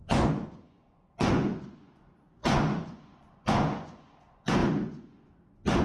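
Six shots from an American Tactical Omni Hybrid AR pistol in 5.56 with a muzzle brake, fired about one a second, each a sharp crack with a short trailing ring.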